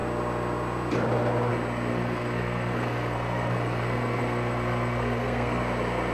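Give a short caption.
Engine lathe running with the spindle turning.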